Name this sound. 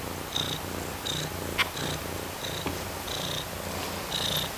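cat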